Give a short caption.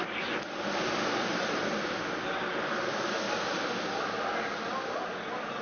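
A pack of NASCAR stock cars running on the track, heard muffled through the suite's window glass as a broad swell of engine noise.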